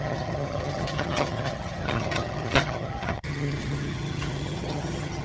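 Mini excavator's diesel engine running steadily, with a sharp metallic clank about two and a half seconds in.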